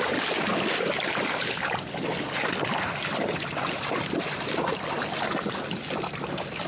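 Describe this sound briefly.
Shallow floodwater splashing and sloshing.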